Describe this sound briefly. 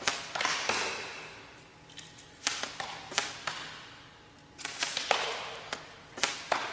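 Sport blowguns fired rapidly by several shooters at once: sharp puffs of breath and darts striking targets, in irregular clusters of quick shots with short pauses between.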